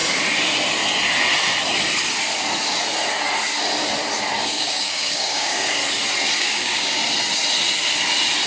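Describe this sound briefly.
Deerma DX115C handheld corded vacuum cleaner running steadily with its narrow crevice nozzle, sucking air along a floor corner.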